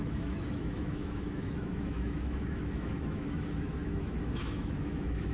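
Steady low mechanical rumble in the background, engine-like, with no speech over it.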